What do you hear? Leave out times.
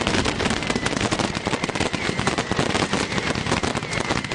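A batteria alla bolognese, a long chain of firecrackers strung on wires between poles, going off in a dense, unbroken crackle of rapid bangs.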